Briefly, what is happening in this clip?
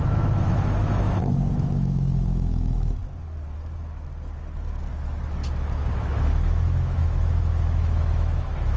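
Caterpillar C15 inline-six diesel of a Peterbilt 379, heard from inside the cab, pulling through the low gears of its 18-speed transmission.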